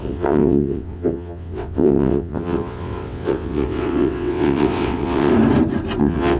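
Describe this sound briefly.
Wire smoker racks knocking and sliding against a metal box smoker as they are handled and put in.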